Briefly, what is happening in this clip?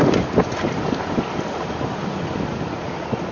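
Wind buffeting the microphone over choppy river water.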